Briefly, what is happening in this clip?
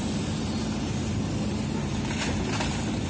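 Hitachi hydraulic excavator's diesel engine running steadily at working revs as the machine tracks over slippery mud, heard from the cab.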